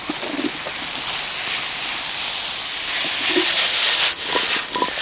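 Chanterelles and apple quarters sizzling in a frying pan, a steady hiss that swells a little in the middle, with light scrapes of a spatula stirring them.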